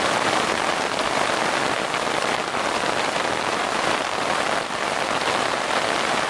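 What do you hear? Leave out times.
Torrential rain pouring onto a river and its bank: a dense, steady hiss with a fine crackling patter of drops throughout.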